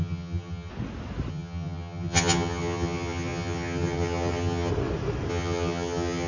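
A faint low hum, then two sharp clicks about two and a half seconds in. After them comes a louder, steady city street ambience with traffic running.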